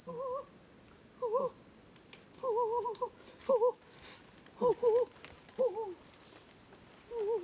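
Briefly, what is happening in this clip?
Steady high-pitched drone of an insect chorus in tropical forest.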